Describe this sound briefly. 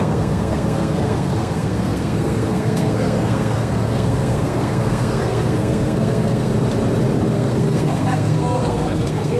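Steady droning hum of an airliner cabin during boarding, with passengers talking indistinctly in the aisle.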